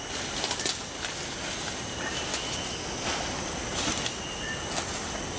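Steady, high-pitched drone of forest insects throughout, with footsteps and the rustle of leaves and undergrowth as a person pushes through the brush.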